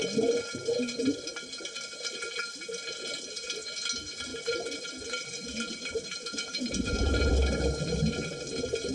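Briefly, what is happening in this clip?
Scuba diver exhaling through a regulator, heard underwater: bursts of rising bubbles that gurgle and rush.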